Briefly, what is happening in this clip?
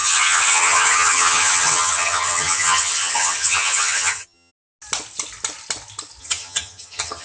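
Pork leg deep-frying in a wok of hot oil.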